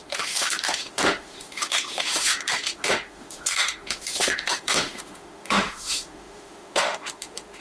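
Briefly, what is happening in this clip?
Trading cards and clear plastic card sleeves handled close to the microphone: irregular crinkling, rustling and snapping as cards are slid, flipped and sleeved.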